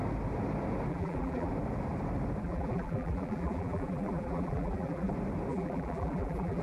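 Steady driving noise heard from inside a moving car: engine running at an even speed together with tyre and road noise.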